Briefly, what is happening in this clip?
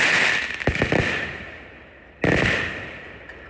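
Fireworks going off at close range.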